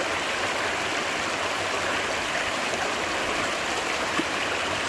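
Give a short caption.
Stream water flowing and rushing steadily.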